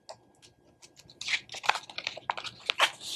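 Manila clasp envelope being closed by hand: paper rustling and a run of small clicks and scrapes as the flap is pressed down and the clasp worked, starting about half a second in, with a longer rustle near the end.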